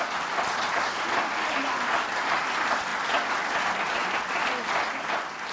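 A roomful of people applauding, a dense, steady clapping that eases slightly near the end.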